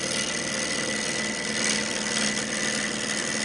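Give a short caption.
Wood lathe spinning a pecan bowl blank while a bowl gouge cuts it in repeated passes. Each cut is a loud rushing scrape.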